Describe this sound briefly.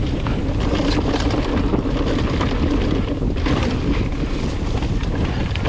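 Wind rushing over the microphone of a mountain bike rider going downhill, with steady tyre rumble on a dirt track and scattered knocks and rattles from the bike over bumps.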